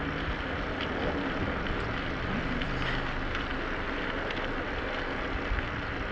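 Steady wind noise on the microphone of a camera carried on a slowly ridden bike, with faint road noise from rolling over pavement and a few light ticks.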